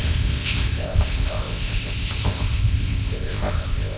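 Boston terrier whimpering faintly in pain: short, thin, high notes every half second or so, over a steady background hiss.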